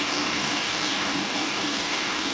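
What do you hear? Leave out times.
Horizontal bandsaw mill running and sawing lengthwise through a thick hardwood cant: a steady mechanical drone from the mill's drive, with the noise of the band blade cutting through the wood.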